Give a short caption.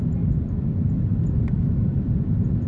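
Steady low rumble of engine and airflow noise inside the cabin of an Airbus A330-300 with Rolls-Royce Trent 772B engines, descending on approach with its flaps extended.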